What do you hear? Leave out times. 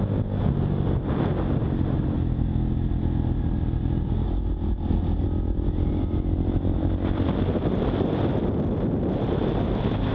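Honda Monkey 125's single-cylinder four-stroke engine running under way, heard from on the bike.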